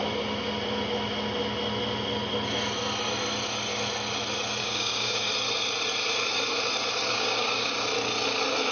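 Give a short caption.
Wood lathe running with a steady hum while a hand-held turning tool cuts into a spinning blank of green arbutus, a dense wood: a continuous scraping hiss of shavings coming off. The cutting lets up briefly several times as the tool is lifted and set again.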